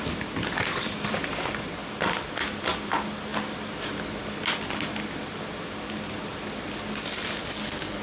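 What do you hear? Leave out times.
Papadum crackers being broken by hand.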